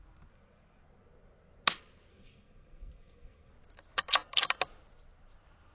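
A single .22 LR rifle shot cracks about one and a half seconds in, followed a couple of seconds later by a quick run of about six sharp metallic clicks, typical of the rifle's bolt being worked.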